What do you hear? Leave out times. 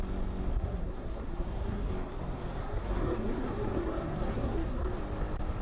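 Motorcycle engine running under way, heard from the bike itself.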